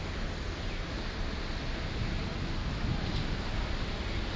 Thunderstorms, Traffic Sound, At the junction
Keelung City, Taiwan, 18 July 2016